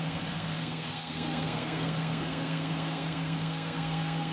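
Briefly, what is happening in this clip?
Double jersey circular knitting machine running at speed: a steady low hum with a constant hiss of the rotating cylinder and yarn feeders.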